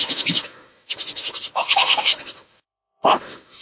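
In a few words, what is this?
marker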